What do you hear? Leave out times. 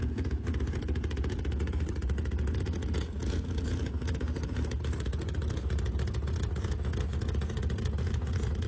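Small-block Chevy V8 in a 1987 GMC Jimmy drag truck running at a loud, steady idle.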